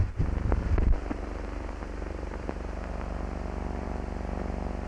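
Steady low hum and faint hiss of an old film soundtrack, with a sharp pop about a second in and a few faint ticks.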